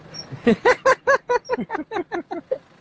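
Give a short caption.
Men laughing.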